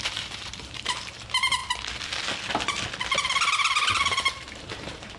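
A schnauzer puppy chewing a squeaky, crinkly toy. Rustling and crinkling, then a short stuttering squeak about one and a half seconds in, and a longer, louder squeak a little before the middle of the second half.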